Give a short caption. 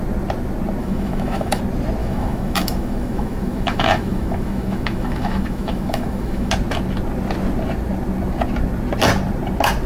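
Hands handling a clear acrylic case and its fittings: scattered light plastic clicks and taps.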